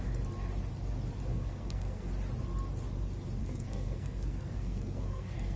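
Knitting needles working yarn: a few faint, scattered ticks over a steady low hum.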